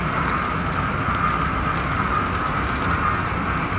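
N scale model train cars rolling past on the track: a steady running hum with faint, irregular clicking from the wheels.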